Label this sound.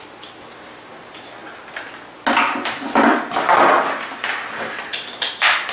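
cable connectors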